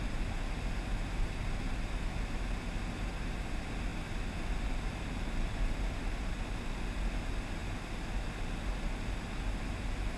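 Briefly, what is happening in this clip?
Steady road and engine noise of a moving car heard from inside the cabin.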